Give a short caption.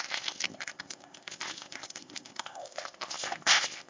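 A foil hockey card pack wrapper torn open and crumpled by hand.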